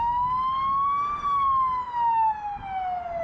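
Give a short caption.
Police car siren giving one short wail, a signal to pull over.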